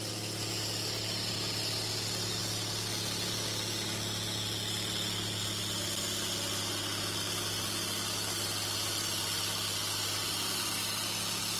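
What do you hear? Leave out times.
John Deere farm tractor engine running hard under load as it pulls a weight-transfer sled.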